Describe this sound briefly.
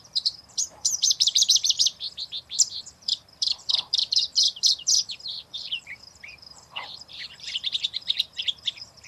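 Singing bush lark (Horsfield's bushlark, Mirafra javanica) singing from a perch: a long, rapid, varied stream of ringing notes and trills, broken by brief pauses.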